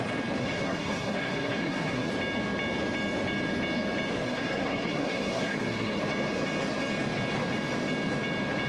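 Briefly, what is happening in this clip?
Empty double-stack well cars of a freight train rolling steadily past, a continuous noise of wheels on rail. Several steady high-pitched tones ring over it throughout.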